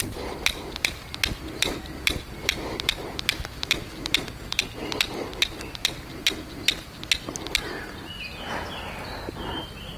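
Flint and steel: a C-shaped steel striker is struck against a flint in a steady run of about twenty sharp clicks, about two and a half a second, which stop about seven and a half seconds in. The striking is meant to catch a spark on a piece of cotton rubbed with ashes, and it takes many strikes.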